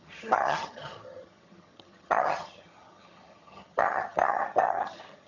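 Pug barking in about five sharp barks, the last three in quick succession: alarm barking at foil balloons the dog is afraid of.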